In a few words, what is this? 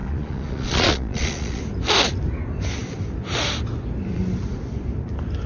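breathing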